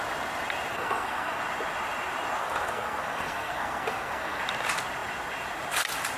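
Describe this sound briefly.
Steady outdoor background noise, an even hiss, broken by a few faint sharp clicks.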